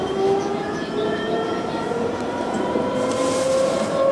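Electric tram's traction motors whining as it runs along the track, the pitch rising slowly as it picks up speed. A hiss joins in about three seconds in.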